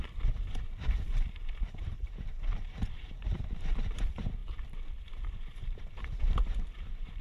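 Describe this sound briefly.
Mountain bike riding down a rough rocky dirt trail: tyres rolling and crunching over rock and gravel, with a constant rattle and clatter of knocks from the bike over the bumps and a low rumble.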